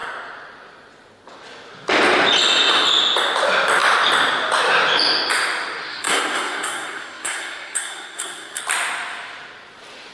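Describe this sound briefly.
Table tennis ball clicking off paddles and table in two fast rallies.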